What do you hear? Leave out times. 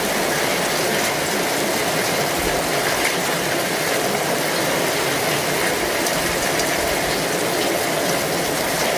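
Steady, unbroken rushing sound of water, like heavy rain or a gushing stream.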